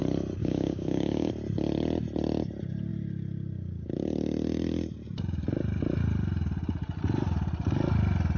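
Suzuki dirt bike engine revved in quick, repeated throttle blips while the bike is held up on its back wheel in a wheelie, with a longer burst of throttle about four seconds in. Near the end the engine note drops and it runs slow with short blips as the bike rolls up and stops.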